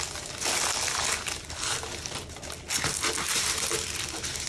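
Plastic packaging of a diamond painting kit crinkling and rustling as it is handled and unwrapped, with a couple of light clicks about three and four seconds in.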